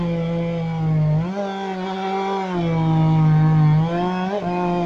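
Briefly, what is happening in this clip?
Chainsaw at full throttle cutting through a large log, held in long steady passes under load that drop briefly toward idle a few times.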